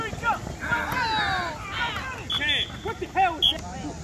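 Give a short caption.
Several children and adults shouting over one another on a football field while a play is run.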